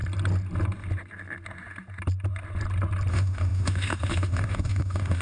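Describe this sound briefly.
Steady rumble and rattle of a mountain bike ridden over a rocky, gravelly trail, recorded by a GoPro HD2 mounted under the saddle.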